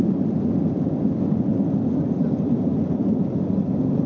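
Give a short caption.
Cabin noise of an Airbus A321-214 taking off and climbing out, heard from a window seat: its CFM56-5B turbofans at takeoff power make a steady, low rushing noise together with the airflow.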